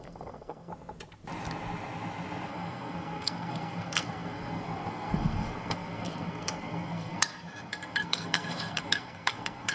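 A single-serve pod coffee maker hums steadily as it runs. From about seven and a half seconds in, a metal spoon clinks again and again against the cup as the coffee is stirred.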